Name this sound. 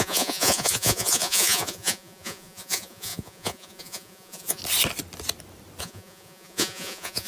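booster pack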